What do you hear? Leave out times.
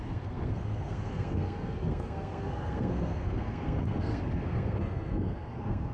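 Road traffic on a city street.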